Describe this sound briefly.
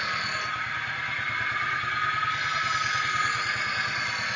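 Motorcycle engine running steadily and spinning a grinding wheel rigged onto the bike, with a whine that wavers slightly in pitch.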